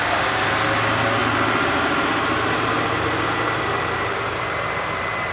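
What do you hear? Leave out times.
Heavy truck engine running at low speed, with steady road and tyre noise that swells slightly mid-way and eases off.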